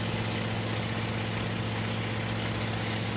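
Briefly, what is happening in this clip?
Float plane's engine and propeller droning steadily in flight, heard from inside the cabin as a loud, even low hum.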